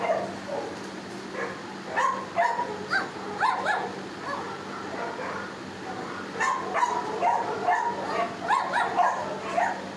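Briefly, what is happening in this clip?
Many shelter dogs barking, yipping and whining together in the kennels, overlapping without a break, over a steady low hum.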